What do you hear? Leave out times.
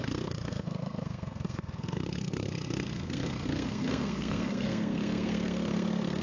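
Mini trike's small gas engine ticking over slowly.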